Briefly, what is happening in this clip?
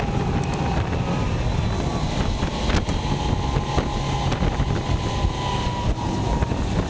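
Honda 200 hp four-stroke V6 outboard running steadily under way, held between 4,000 and 5,000 rpm. Wind on the microphone.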